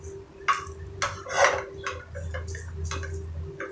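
Wooden slotted spatula stirring curry leaves being roasted in a metal kadai: irregular light scrapes and taps against the pan, a couple a second, over a faint steady hum.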